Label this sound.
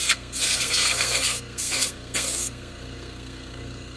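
air blower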